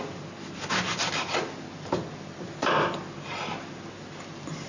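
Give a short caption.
A knife chopping carrots and peppers into small pieces on a cutting board.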